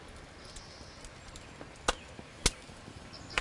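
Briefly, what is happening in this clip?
Scattered sharp wooden clicks and knocks, nine or so.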